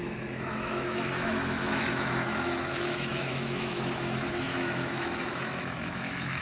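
V8 SuperUtes race pickups going past in a pack, several V8 engines running together in a steady drone.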